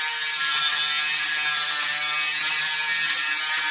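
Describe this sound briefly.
The marking pen on a CNC plasma cutting and marking machine hammering on the steel plate, a dense rapid buzzing rattle.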